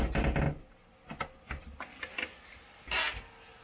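A cabinet door and its metal bolt latch handled with a quick clatter of several knocks, followed by a few light clicks and a brief rustle.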